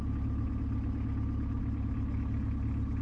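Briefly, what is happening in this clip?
Wooden long-tail boat's engine running steadily while the boat is under way, a constant deep drone.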